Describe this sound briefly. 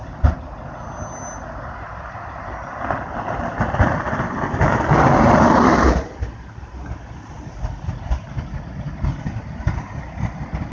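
Freeway traffic on wet, snowy pavement: engine rumble and tyre noise from slow and passing vehicles.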